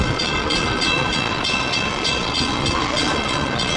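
Railroad grade-crossing warning bell dinging rapidly and steadily, about four to five strikes a second, each strike ringing at a steady pitch: the crossing gates are down for an approaching train.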